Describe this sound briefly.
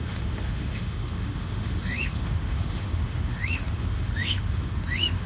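Mute swan cygnets peeping: four short, high calls that each rise and fall, over a low steady background hum.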